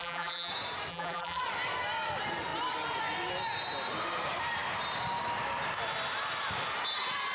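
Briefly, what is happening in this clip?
Busy volleyball hall din in a large echoing gym: many overlapping voices and calls.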